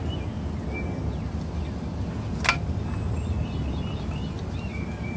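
Backyard ambience: a steady low rumble with faint bird chirps, and one sharp click about halfway through.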